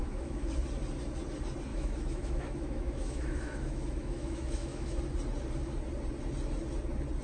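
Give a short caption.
A steady low rumble of background noise.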